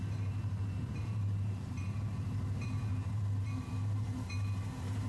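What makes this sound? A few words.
diesel locomotive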